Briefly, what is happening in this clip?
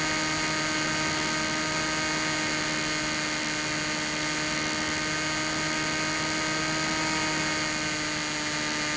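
Tek Sumo flying wing's electric motor and propeller heard from the onboard camera in flight: a steady whine over a rush of air.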